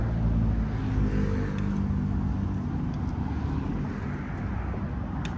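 Road traffic passing close by, a large vehicle such as a bus running past with a low engine hum that swells and fades about a second in. A few sharp clicks near the end.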